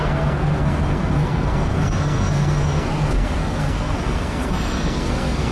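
Fire engine's diesel engine running with a steady low hum under city traffic noise, the hum fading about halfway through. Two short knocks come in the middle.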